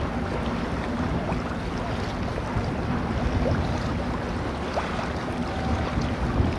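Japan Coast Guard patrol vessel Kiso (PL53) running at speed across the harbour: a steady low engine drone under the wash of its bow wave and wake, with some wind on the microphone.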